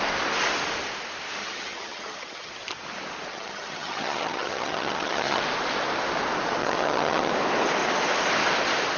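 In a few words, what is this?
sea waves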